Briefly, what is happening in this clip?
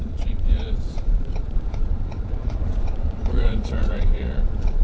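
Steady low rumble of a Ford F-350 pickup driving, engine and road noise heard from inside the cab.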